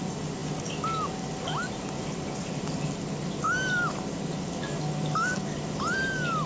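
Ragdoll kittens mewing: about five short, high mews, the longer ones rising and falling in pitch, over a steady low hum.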